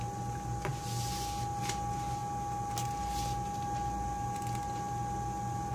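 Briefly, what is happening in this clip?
A few light clicks and taps and two brief scraping rustles of hands handling a tablet and its screen parts on a workbench, over a steady high-pitched whine and low hum from bench equipment.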